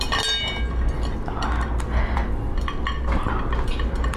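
Spiny lobster shell being broken apart by hand over a ceramic plate: a run of sharp cracks, snaps and crackling, with a short ringing clink about half a second in.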